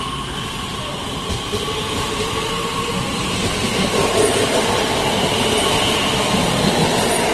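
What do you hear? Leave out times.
Class 345 electric multiple unit running past the platform.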